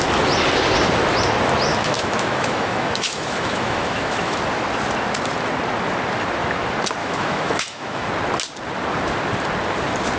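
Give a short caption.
Twigs and branches snapping and cracking, with leaves rustling, as branches are broken off by hand, in a dozen or so sharp cracks spread through the stretch.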